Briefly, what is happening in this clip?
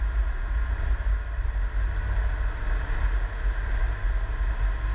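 Tracked Small Unit Support Vehicle (SUSV) travelling steadily along a road: a loud, even engine and track rumble with a faint higher whine above it, unchanging throughout.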